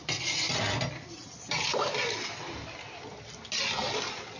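Spatula stirring soaked rice in water in a metal pot: three swishing, sloshing strokes, with a sharp knock against the pot near the start.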